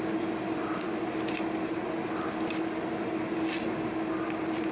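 Aldabra giant tortoise biting and chewing a leaf: a handful of short, crisp crunches about a second apart, over a steady low hum in the background.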